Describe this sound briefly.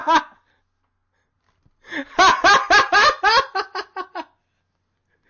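A person laughing hard in two long, loud bouts of rapid "ha-ha" pulses.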